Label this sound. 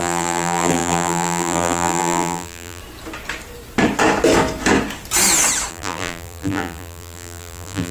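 blender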